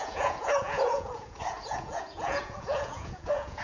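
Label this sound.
dog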